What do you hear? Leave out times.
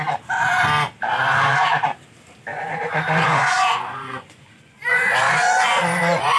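A small flock of white domestic geese honking repeatedly, loud bouts of calls broken by short pauses.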